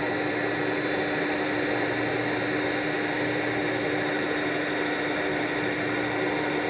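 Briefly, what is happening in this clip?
Metal lathe running steadily with a constant hum while turning a small piston between the chuck and a tailstock live centre.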